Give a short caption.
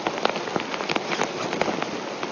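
Nylon shell of a down sleeping bag and its stuff sack rustling and crinkling as they are handled and packed, a dense run of irregular crackles and ticks.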